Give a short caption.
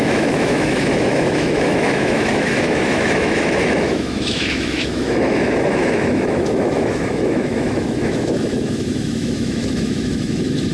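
Yamaha Ténéré 700's parallel-twin engine running under the rider, with wind rush at road speed.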